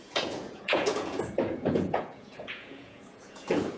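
A run of sharp clacks and knocks from the pool table and its play, about six in all, the loudest about a second in.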